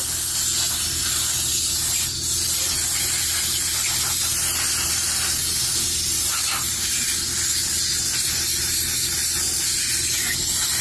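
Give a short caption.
Pressure washer wand spraying water over an engine, a loud steady hiss.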